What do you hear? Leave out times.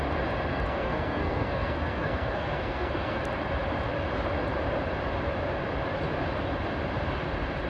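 Steady rumble of a Norfolk Southern freight train's cars rolling past on the rails, unbroken throughout.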